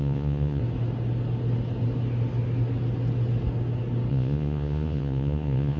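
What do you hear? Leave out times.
A steady, low machine hum with no change in pitch or level.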